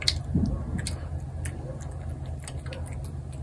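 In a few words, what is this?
dog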